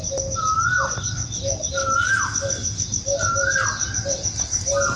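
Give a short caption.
Crickets trilling steadily at a high pitch.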